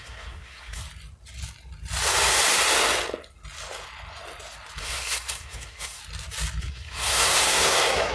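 Foam-soaked sponges squeezed by hand: two long hissing squelches of lather, about five seconds apart, with a soft crackle of bursting bubbles between them.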